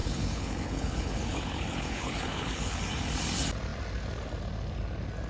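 T40 agricultural spreading drone's multiple rotors running with a steady hum as it flies over the paddy. About three and a half seconds in, the high hiss drops off suddenly, leaving a fainter whine from the rotors.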